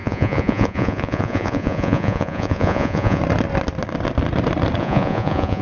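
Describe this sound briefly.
Large aerial fireworks display: many shells bursting in quick succession, a dense, continuous run of bangs and crackles.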